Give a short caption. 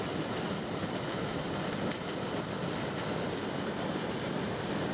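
Water of a tall mountain waterfall pouring in several steps down a limestone cliff, a steady rush of falling and splashing water.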